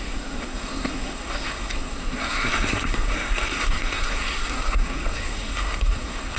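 A hooked largemouth bass being landed from the bank: water splashing and faint ticks, then a loud burst of clattering dry sticks near the end as the fish is swung onto a brush pile.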